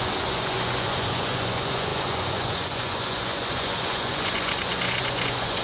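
Outdoor woodland-edge ambience: a steady hiss with faint insect trilling, broken by a few short, high chirps or ticks, the loudest two about three and five seconds in.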